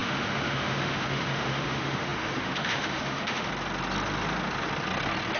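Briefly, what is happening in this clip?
Tractor engine running steadily while a tractor-mounted round bale wrapper loads a haylage bale onto its wrapping table, with a few sharp clanks from the machine.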